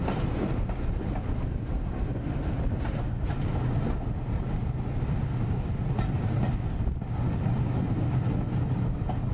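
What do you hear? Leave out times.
Heritage steam train running, heard from a carriage window: a steady rumble of wheels on the rails with scattered clicks over rail joints.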